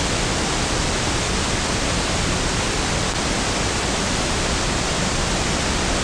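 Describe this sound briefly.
Loud, steady hiss of static that does not change, covering everything else; no eagle calls or other distinct sounds stand out.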